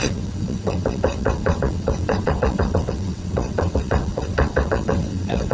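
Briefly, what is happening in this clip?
Graphite pencil scratching on paper in quick sketching strokes.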